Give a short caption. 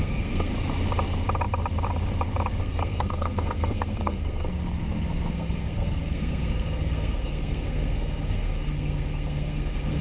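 Inboard engine running a Volvo Penta SX duoprop sterndrive in the water, with its exhaust water spraying and splashing hard around the drive.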